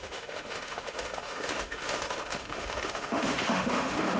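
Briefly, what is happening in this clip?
Oak charcoal briquettes poured from a paper bag into the steel charcoal hopper of a Masterbuilt Gravity Series 1050, a dense rattling clatter of briquettes tumbling onto metal and onto each other. A few separate knocks come first.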